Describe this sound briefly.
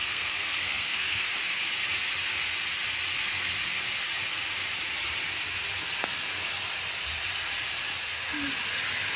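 Model railway container freight train running along the track: a faint, steady hiss of the wagons' small metal wheels rolling on the rails.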